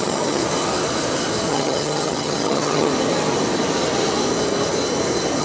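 Steady, unbroken mechanical rumble and whir while a radio-controlled model dump truck tips its bed of soil.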